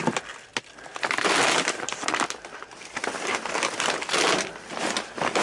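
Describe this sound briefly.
Hands rummaging through trash: plastic bags and packaging crinkling and rustling, with irregular clatter and knocks as boxes and other items are shifted.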